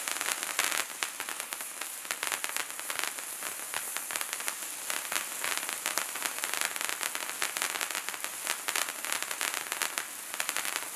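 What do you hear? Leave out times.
Bright Star Wizards Wands hand-held firework fountains burning with a steady, dense hiss of crackling sparks.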